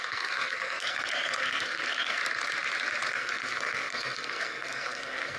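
Crowd applauding: dense clapping from many hands, with a few high cheers about half a second in, easing off slightly near the end.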